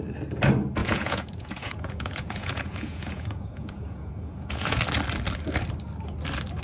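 A sharp knock as a wooden plate is set down on a stainless steel counter, then the crinkling and tearing of a plastic bread wrapper being opened, in two spells.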